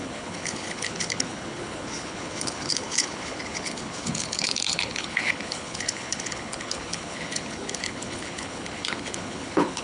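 Small plastic clicks and ticks from handling a purple plastic Tamagotchi 4U-shaped candy case, with a quick run of sharper snaps about halfway as its clear front cover comes open, and a few more clicks near the end.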